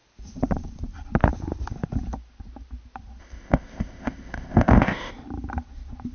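Handling noise from a Razer gaming headset being put on over the ears: rubbing and rumbling against hair and ear cups, with many sharp plastic clicks and knocks, the loudest knock about five seconds in.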